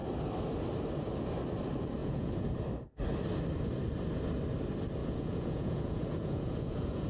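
Hot air balloon's propane burner firing overhead: a loud, steady roar that cuts off for a split second about three seconds in and then comes straight back on.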